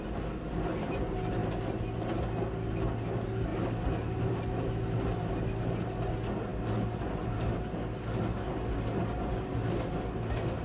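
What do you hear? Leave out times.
Tractor engine running under load while a John Deere 359 small square baler works behind it, its pickup and plunger making a steady, repeated mechanical clatter.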